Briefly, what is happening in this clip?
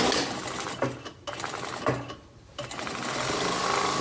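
Brother sewing machine stitching through folded layers of cotton fabric in short stop-start runs.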